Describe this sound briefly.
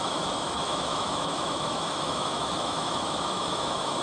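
Homemade oil-fired forge burner with a new nozzle design running on vegetable oil: a loud, steady rushing hiss of the burning jet.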